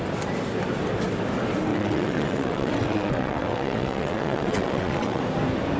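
Steady, loud din of a busy market hall: a continuous low rumble with faint, indistinct voices mixed in.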